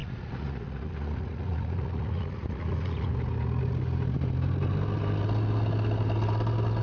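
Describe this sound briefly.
JCB 3DX backhoe loader's diesel engine working the front loader, revs rising and falling as the bucket scoops and lifts soil and broken bricks.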